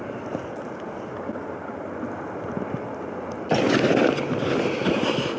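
A faint steady hiss, then a sharp click about three and a half seconds in, followed by louder irregular rustling and handling noise of clothing and gear with small knocks.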